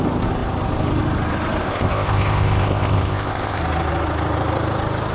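John Deere backhoe's engine running steadily; its low note strengthens and changes about two seconds in.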